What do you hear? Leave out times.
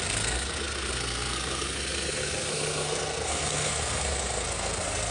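Farm tractor's diesel engine running steadily while it works through deep mud.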